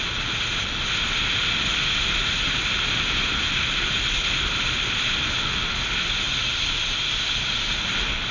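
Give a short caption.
Motorcycle riding at a steady cruising speed: a constant rush of wind over the microphone with the engine running underneath.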